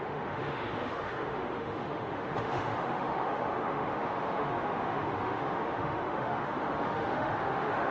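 Car's road and tyre noise heard inside the cabin, a steady rush that gets louder about two and a half seconds in as the car enters a road tunnel.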